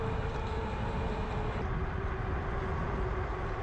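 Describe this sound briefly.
Wind rushing over the microphone of a moving electric bike.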